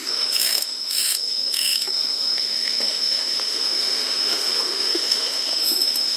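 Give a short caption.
Insects singing.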